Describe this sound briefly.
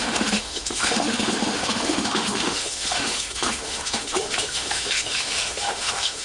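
Water running in a steady stream from a pipe into a shallow paddling pool, splashing onto the water surface and over a child's hands held under it.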